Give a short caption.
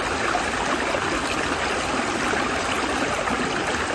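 A small, shallow, partly frozen stream running steadily over stones and between shelves of ice: an even, continuous sound of flowing water.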